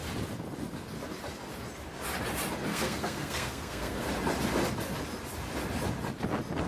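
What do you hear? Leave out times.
A freight train of covered hopper wagons rolls past close by. Its wheels clack over the rail joints.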